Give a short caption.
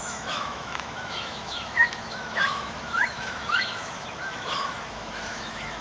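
Birds calling repeatedly.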